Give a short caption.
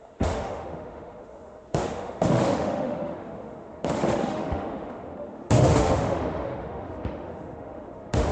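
Aerial firework shells bursting one after another.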